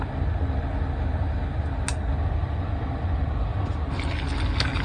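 A steady low hum runs throughout, with a single click about two seconds in. Near the end, hot soy-sauce tare is poured from a pan into a plastic colander, with a short run of splashing and trickling.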